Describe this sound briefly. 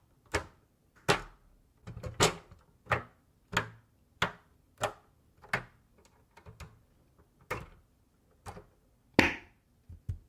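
Lego Technic pieces clicked together by hand as pins, liftarms and axles are pressed into place.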